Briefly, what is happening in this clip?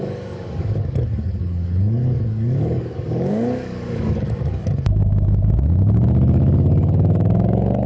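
BMW E31 8 Series (840i) V8 revved through its exhaust while standing still: a series of separate blips, each rising and falling back to idle.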